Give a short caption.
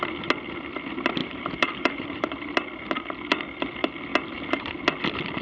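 Movement noise of an action camera carried across rough grass: a steady rumble and hiss with frequent sharp clicks and knocks.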